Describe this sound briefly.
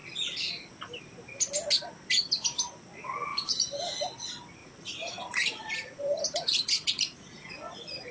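A flock of Fischer's lovebirds chattering with shrill, high chirps in quick clusters, with short pauses between them.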